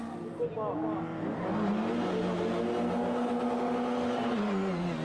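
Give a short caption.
Classic Mini's four-cylinder engine revving hard through a slalom run, its pitch repeatedly climbing and dropping as it accelerates, shifts and brakes for the cones.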